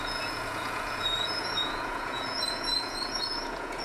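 Small vintage rope-operated dragline running steadily at a distance as it works its bucket, with short high chirps scattered over it.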